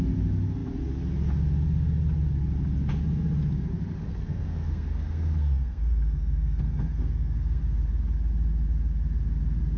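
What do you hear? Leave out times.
Jeep Wrangler LJ's engine running at low revs as it crawls over rocks, its pitch rising and falling with the throttle, with a few sharp knocks along the way.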